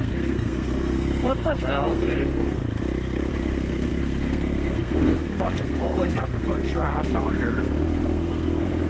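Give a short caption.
A 2019 KTM 450 dirt bike's single-cylinder four-stroke engine running at a fairly even throttle, heard from a helmet-mounted camera. Rattling and scraping come from the bike working over a rocky trail.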